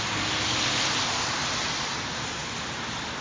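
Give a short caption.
Traffic on a wet road.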